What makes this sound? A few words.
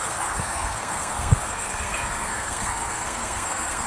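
insects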